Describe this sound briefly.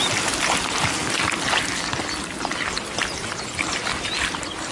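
Wild boar wallowing in a muddy puddle: irregular wet squelching and splashing of mud and water.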